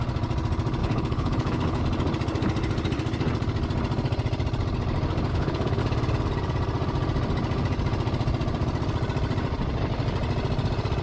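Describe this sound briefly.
Small outrigger fishing boat's engine running steadily under way, with a fast, even pulse.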